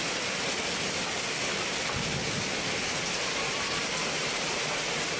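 Heavy rain coming down hard, a steady loud hiss, with runoff streaming off the edge of an awning onto the ground. A brief low thump comes a little after one and a half seconds in.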